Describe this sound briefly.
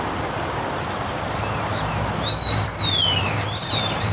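Wild birds calling and chirping in short bouts of quick swooping notes over a steady high-pitched drone.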